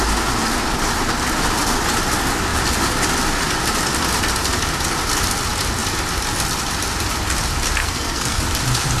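Honda Pop 110i's small single-cylinder engine running under steady road and wind rumble, riding in the rain.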